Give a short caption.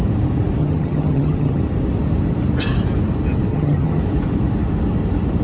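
Steady cabin noise of an Airbus A319 on approach, heard from a window seat beside the wing: a deep, even rumble of airflow and its IAE V2500 turbofan engines at approach power.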